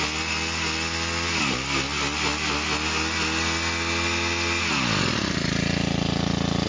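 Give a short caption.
Shindaiwa T344 string trimmer's two-stroke engine running fast, warming up after a cold start.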